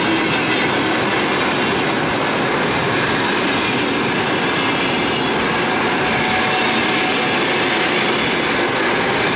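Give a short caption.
A long passenger train's coaches rolling past close by, with steady wheel-on-rail noise throughout.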